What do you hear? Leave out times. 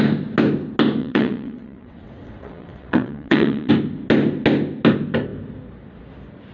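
Large wall tile being tapped repeatedly to bed it into the tile adhesive.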